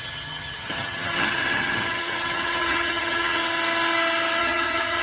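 Bosch 18-volt cordless drill with a 3/32-inch bit running steadily while pre-drilling a handle pilot hole through the storm door via the template. It is a motor whine that climbs a little in pitch about a second in, then holds.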